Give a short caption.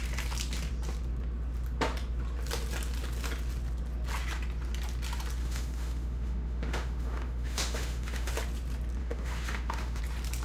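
Silver foil trading-card pack wrappers crinkling as they are handled, with many short, sharp crackles over a steady low hum.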